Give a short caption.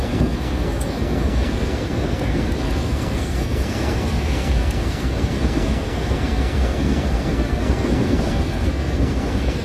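Freight train of empty covered hopper cars rolling past, a steady rumble of steel wheels on rail.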